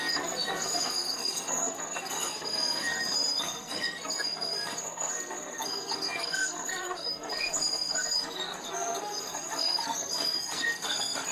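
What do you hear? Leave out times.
Liebherr R954 crawler excavator travelling on its steel tracks: high squealing and dense clanking from the track links and rollers over a steady diesel engine.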